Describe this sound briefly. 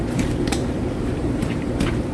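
Knife and a large grouper being handled on a plastic cutting board: scattered light taps and clicks.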